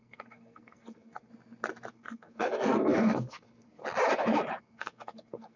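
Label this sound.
zipper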